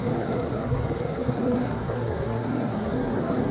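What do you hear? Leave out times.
Case SV280 skid steer loader's diesel engine running steadily as the machine drives.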